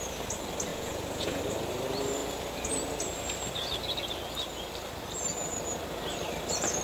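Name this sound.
birds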